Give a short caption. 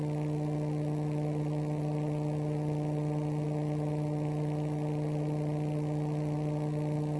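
Steady electrical hum: a constant low tone with several higher overtones, unchanging in level.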